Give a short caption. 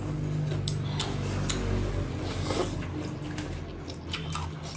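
Close mouth sounds of people eating rice and meat by hand: chewing, smacking and small wet clicks.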